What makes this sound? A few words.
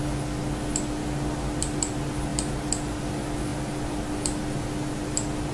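computer mouse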